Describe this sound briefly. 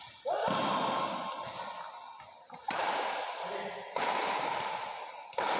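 Badminton rackets hitting a shuttlecock back and forth in a rally.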